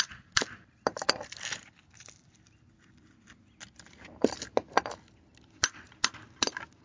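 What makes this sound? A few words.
hammer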